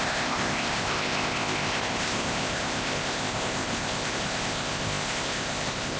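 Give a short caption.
Mountain stream rushing over rocks and small falls.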